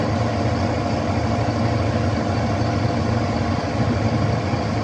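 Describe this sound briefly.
Freightliner Class 70 diesel locomotive's V16 engine running steadily with a deep, even hum.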